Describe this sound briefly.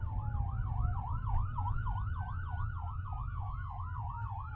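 Two police car sirens sounding together.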